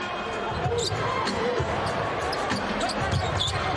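Basketball being dribbled on a hardwood court, short bounces over a steady arena background noise.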